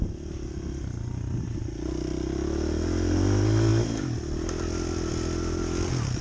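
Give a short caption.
Honda CRF100F dirt bike's four-stroke single-cylinder engine being ridden hard, its pitch rising and falling again and again as the throttle is opened and closed.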